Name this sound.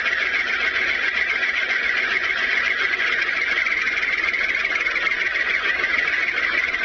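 toy tractor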